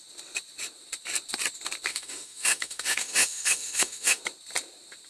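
A rubber-tapping knife shaving a thin strip of bark from the tapping cut on a rubber tree trunk. It makes a quick run of short scraping clicks that stops about four and a half seconds in.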